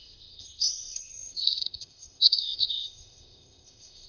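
Birdsong: a series of high chirps and whistles with a quick trill about one and a half seconds in, fading out toward the end.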